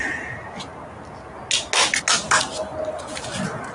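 A breath let out through the mouth, fading away, then a quick cluster of sharp knocks and rustles about two seconds in as a person scrambles up from an exercise mat on the floor.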